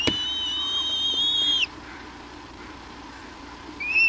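Bald eagle at the nest giving a long, high, steady whistled call of about a second and a half, then a shorter wavering call near the end. A sharp click comes as the first call begins.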